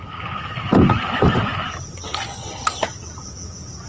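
Baitcasting reel whirring for about two seconds, with two sharp knocks in the middle. From halfway through, a steady high insect drone continues.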